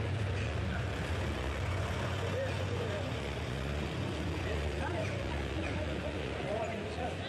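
Busy street ambience: the low steady hum of car engines creeping along in traffic close by, with passers-by talking.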